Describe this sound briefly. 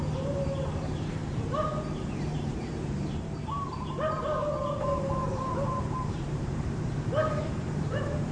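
Birds calling: repeated short, falling whistled notes, with a few quick trills in between, over a steady low hum.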